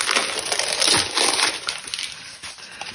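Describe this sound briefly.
Clear plastic packaging sleeve crinkling and crackling as it is opened and the paper sheets are slid out.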